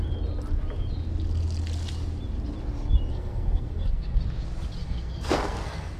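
A thrown cast net lands on the water with a single loud splash about five seconds in. Small birds chirp in short high calls throughout.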